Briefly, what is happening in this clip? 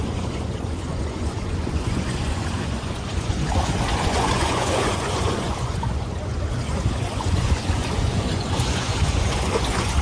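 Small waves lapping and trickling at the water's edge of the tidal River Thames, over a low steady rumble.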